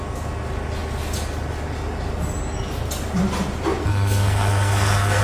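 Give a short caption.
Corded electric hair clippers buzzing steadily as they trim the sides and neck.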